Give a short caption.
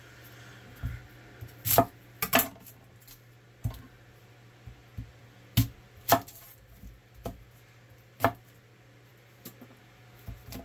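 Chef's knife cutting through a whole onion and knocking on an end-grain wooden cutting board, in single sharp strikes at irregular intervals.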